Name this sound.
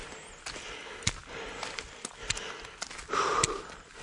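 footsteps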